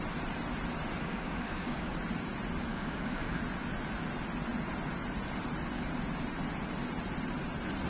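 MTR Tung Chung line K-Train running between stations, heard from inside the car: a steady low rumble and rushing noise of the train at speed on the track.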